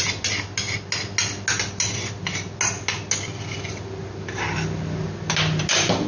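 Metal spoon scraping and clinking against a small ceramic dish as it scoops out chili sauce, a run of sharp clinks about three to four a second. Near the end a louder scrape of the spoon stirring in the ceramic bowl.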